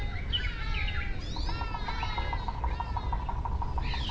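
Several birds calling and chirping over one another in short, pitched calls, with a rapid, even trill from about a second and a half to three and a half seconds in and a low rumble underneath.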